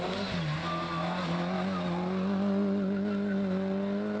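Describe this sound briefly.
Peugeot 106 hill-climb car's engine running hard at high revs as it takes a hairpin and drives up the climb.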